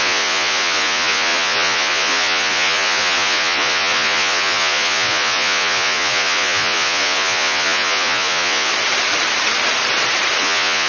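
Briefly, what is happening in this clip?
Steady rain falling on forest leaves, an even hiss without breaks or pauses.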